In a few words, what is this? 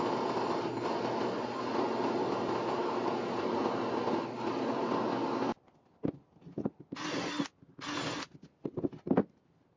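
drill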